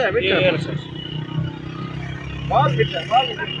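A motor vehicle engine running steadily with a low hum, under two short bursts of people talking, one near the start and one about three seconds in.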